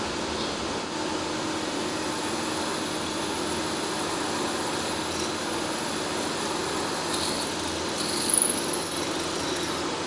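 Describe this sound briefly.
Manual milling machine running with its spindle turning a drill bit against a free-machining steel cylinder.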